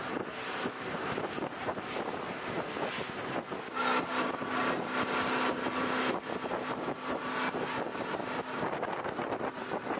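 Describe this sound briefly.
Outboard-powered motorboat running at speed: a steady engine drone under the rush of wind and water, with wind buffeting the microphone.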